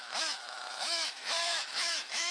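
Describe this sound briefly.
Small nitro engine of a 1/8-scale RC monster truck, run in repeated short bursts of throttle, its whine rising and falling with each blip.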